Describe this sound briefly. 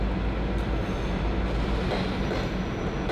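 Diesel locomotive-hauled passenger train moving through the station.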